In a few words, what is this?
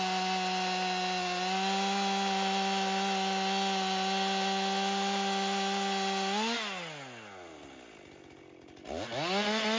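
chainsaw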